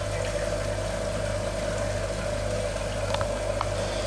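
A small continuous stripping still running steadily: a constant low hum with liquid noise as the distillate runs out, and two small ticks near the end.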